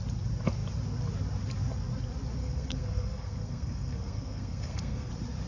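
Steady high-pitched drone of insects, with a few faint sharp clicks scattered through it.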